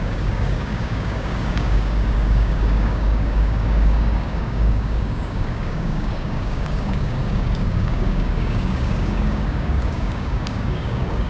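Outdoor street ambience with a steady low rumble, as of traffic, and a few faint ticks.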